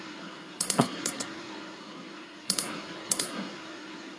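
Computer keyboard keys and mouse buttons clicking in a few short runs, about a second in, twice in the second half and again near the end, over a faint steady electrical hum.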